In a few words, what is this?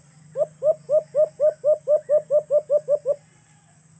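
dove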